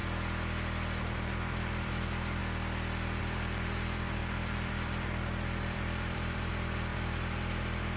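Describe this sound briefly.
Small gasoline engine on a hydraulic log splitter running steadily.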